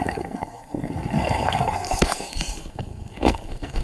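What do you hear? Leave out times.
Heard underwater.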